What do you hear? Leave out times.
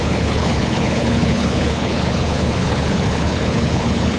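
A heavy engine or machine running steadily.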